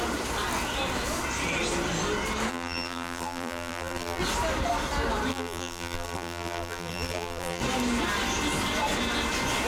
Soundscapes > Indoors
Inside Shop, Poundland, Day, London, 2OA - Spatial Audio
Recorded an ambience inside Poundland shop that sits on a busy road, day, Wood Green, London. The shop doesn't exist anymore. Recorded with Reynolds 2nd Order Ambisonics microphone, the audio file has 9 tracks, already encoded into B-Format Ambisonics. Can be encoded into binaural format.
Traffic-Outside, Free, AmbiX, Store-Ambience, Traffic, Shop, Road, Binaural, Multichannel, Bakery, O2A, Walking, Ambience, Immersive-Audio, Ambiance, 2OA, Immersive, Cars, Ambisonics, Poundland, Spatial, Chatting, Spatial-Audio, Inside, Street, Interaction, Day, Busy, Store